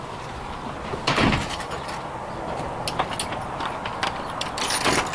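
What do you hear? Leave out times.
Keys jingling.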